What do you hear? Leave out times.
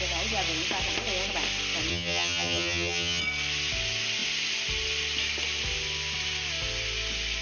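Sea snails in their shells sizzling in a frying pan of hot oil and sauce as they are stir-fried, with a few sharp clicks of shells and chopsticks against the pan.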